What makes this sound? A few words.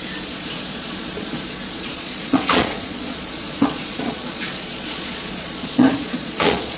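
puppies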